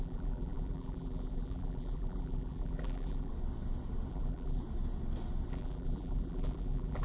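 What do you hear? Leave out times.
Corsa C's 1.0-litre Z10XE three-cylinder engine idling at about 1000 rpm.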